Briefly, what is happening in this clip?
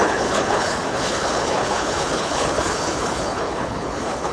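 New York City subway train clattering over rail joints with a rhythmic clickety-clack and a high wheel squeal.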